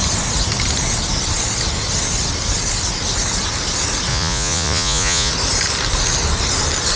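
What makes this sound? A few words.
spray can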